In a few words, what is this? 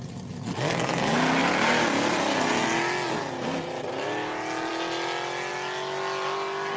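race car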